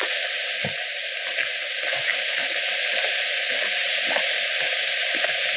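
Light rain falling: a steady hiss with many small ticks of drops landing close by. Soft low thumps come about once a second.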